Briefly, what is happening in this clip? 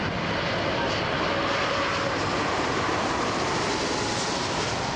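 Airbus A330-200 with Rolls-Royce Trent 700 turbofans on final approach, passing low overhead: a steady jet rumble and whine.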